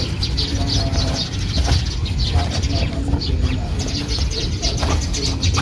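Small birds chirping quickly and continuously in the background, with a few faint low coos.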